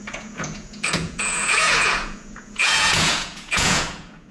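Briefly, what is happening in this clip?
A 1994 Cadillac Fleetwood's 5.7-litre V8 running smoothly.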